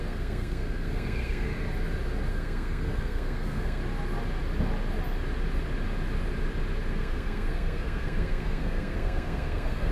Xindian Line (Taipei Metro), Taipei City - Xindian Line
from Taipower Building to Taipei Main Station, Sony PCM D50 + Soundman OKM II
Taipei City, Taiwan